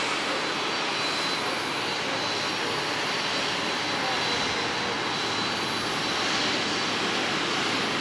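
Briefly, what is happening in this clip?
Boeing 767-300ER's General Electric CF6-80C2 turbofans at taxi power.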